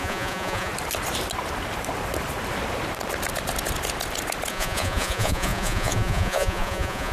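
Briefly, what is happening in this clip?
A knife cutting potato, bell pepper and onion on a flat stone slab: scattered taps and cuts.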